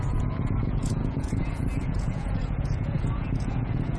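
Distant rocket launch rumble, a steady low sound with a crackle running through it, with faint crowd voices underneath.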